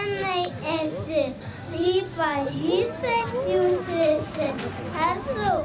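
A young boy speaking into a handheld microphone in a high child's voice, his pitch rising and falling in short phrases.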